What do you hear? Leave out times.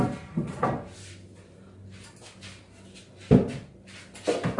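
Long wooden boards being handled and stood against a wall: scrapes and knocks of wood on wood.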